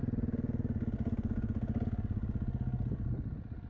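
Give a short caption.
An off-road vehicle's engine working along a rough dirt trail. Its pitch rises and falls as it revs and eases off.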